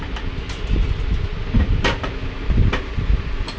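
Hard plastic clicks and knocks as a water purifier's white plastic filter housing is handled and fitted, several short sharp ones with the loudest a little past halfway, over a steady low rumble of street traffic.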